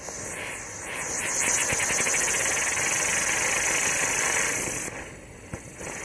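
Winda Firewheel Fountain spinning on the ground and hissing as it throws off sparks. The hiss starts about a third of half a second in, drops away sharply about four and a half seconds in, and picks up again after a short pop.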